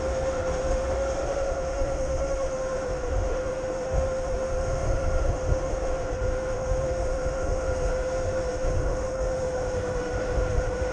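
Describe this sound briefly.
Modified electric scooter's brushless outrunner motor whining steadily while cruising. The pitch sinks slightly over the ride, over a low rumble of wind and tyres on a rough path.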